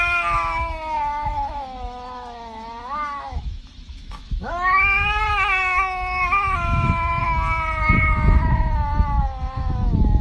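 Brown tabby cat yowling in two long, drawn-out calls with a short break between them. The first wavers downward and rises at its end, the second is held and then falls away, and a third call begins near the end. A low rumbling noise runs underneath.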